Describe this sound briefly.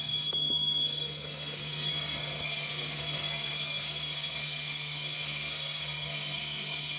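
Yak-42 airliner's turbofan engines running with a steady high whine and a low hum, heard from inside the cabin as the plane rolls slowly on the ground.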